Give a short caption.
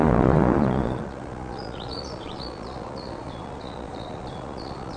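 Four-engine Boeing 747 freighter climbing out at takeoff power, a loud steady jet rumble.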